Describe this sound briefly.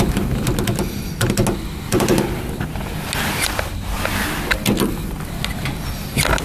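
Hitachi elevator doors sliding under their motor, with a low hum and a scatter of sharp clicks and knocks from the doors and the car's push buttons being pressed.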